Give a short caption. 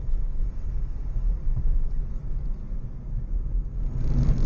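Heavy wind rumble over a supercharged BMW E46 M3's straight-six driving at speed on track. The engine note is faint underneath and rises in pitch a couple of times.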